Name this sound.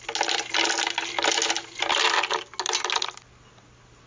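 peanuts pouring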